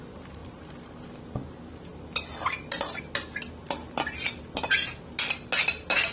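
Slotted metal spatula scraping and clinking against a frying pan while spreading an egg and potato omelette mixture. It is fairly quiet at first, then irregular sharp clinks and scrapes begin about two seconds in and run on.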